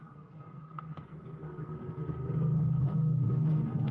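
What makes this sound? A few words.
vehicle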